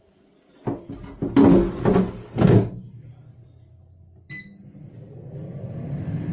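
Cosori dual-basket air fryer: the basket drawer is slid in and shut with a rattle and two clunks. A single short beep follows as a control button is pressed, and the fan starts up, its whirr growing steadily louder.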